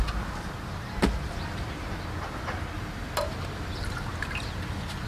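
A knife cutting and scraping at a cow's head in a metal pot, with three sharp knocks of the blade near the start, about a second in, and near three and a half seconds in, over a low steady rumble.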